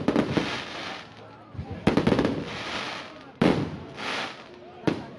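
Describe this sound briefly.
Aerial fireworks shells bursting: five sharp bangs.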